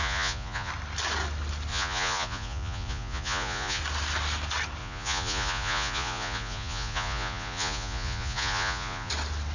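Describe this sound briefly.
Shovels and rakes scraping and slapping through wet concrete as it is spread, in many short, irregular strokes, over a steady low engine hum.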